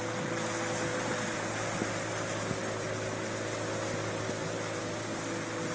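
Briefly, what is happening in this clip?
Motorized canoe's engine running steadily under way, with rushing water and wind noise.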